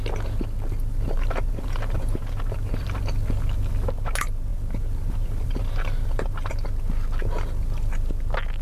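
Close-miked chewing of a mouthful of steak fajita: irregular wet smacks and clicks of the mouth. Under it runs a steady low hum from the car's running engine.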